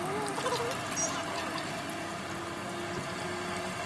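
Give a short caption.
Hot oil sizzling steadily in a street stall's deep fryer.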